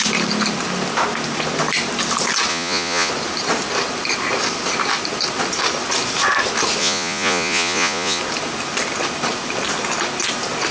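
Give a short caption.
Close-up eating sounds: a person chewing mouthfuls of rice and breaded fried fish fillet in creamy sauce, with frequent sharp wet mouth clicks and smacks and occasional crunches.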